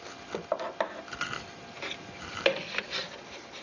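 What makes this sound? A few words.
pencil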